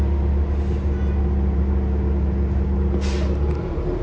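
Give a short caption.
Cummins L9 inline-six diesel and ZF Ecolife automatic transmission of a 2022 Nova LFS transit bus, heard from inside the cabin.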